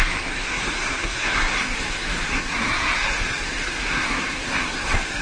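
Water lapping and slapping against a plastic sit-on-top kayak, with scattered light ticks and knocks about once or twice a second, while a fish is played on a hard-bent rod. Wind rumbles on the microphone throughout.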